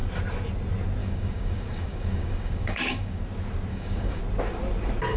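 Kitchen knife slicing grilled chicken breast on a wooden cutting board, the blade knocking sharply on the board once about three seconds in and again in a short cluster near the end. A steady low hum lies underneath.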